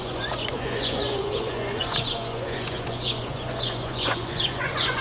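Small birds chirping: short, high, falling chirps repeated two or three times a second, over a steady low hum.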